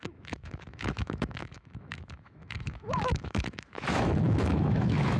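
Knocks and rubbing on a handheld phone's microphone, then, about four seconds in, a loud rushing splash lasting over a second as the phone plunges into lake water with a jumper.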